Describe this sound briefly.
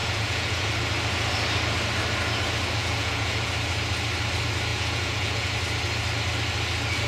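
Diesel railcar engine idling while the train stands at a station.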